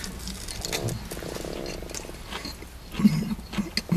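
A person chewing a mouthful of tortilla wrap: faint wet mouth clicks, with a short, soft hummed "mm" a little after three seconds in.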